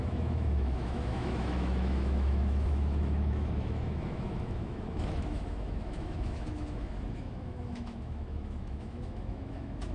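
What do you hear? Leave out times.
Scania OmniCity single-deck bus heard from inside the passenger saloon while it drives: a loud, low engine drone that rises and falls in pitch several times as the bus speeds up and slows, with a few short clicks from the body.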